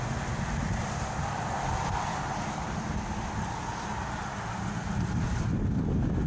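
Steady hiss of road traffic mixed with wind noise on the microphone. Low wind buffeting grows louder near the end.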